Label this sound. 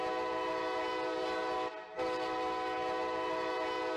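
train horn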